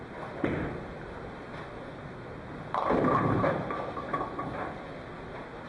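A bowling ball lands on the lane with a sharp knock and rolls away. About two seconds later it crashes into the pins, a clatter that lasts about a second and then dies down.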